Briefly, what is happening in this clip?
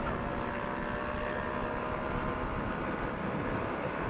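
Sport motorcycle engine running at road speed over a constant rush of noise, heard from the rider's camera.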